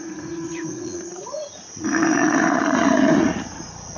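Lions growling and snarling over a buffalo kill: a held low call that rises at its end, then a loud, rough snarl about two seconds in that lasts about a second and a half.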